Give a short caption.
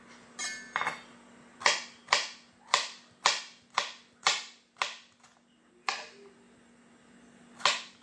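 Kitchen knife chopping cucumber on a wooden cutting board.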